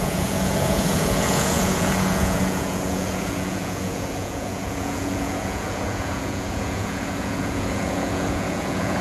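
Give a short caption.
Helicopter running overhead with a steady low hum and rotor noise as it carries a suspended multi-blade tree-trimming saw.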